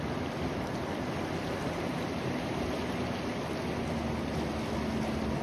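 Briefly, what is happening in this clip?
Fast river rushing steadily past the bank.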